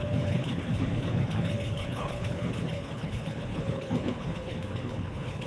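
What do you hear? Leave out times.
Onboard running sound of a JR West 207 series electric train: rumble of wheels on rail under a whine from its VVVF inverter-driven traction motors that falls slowly in pitch as the train slows.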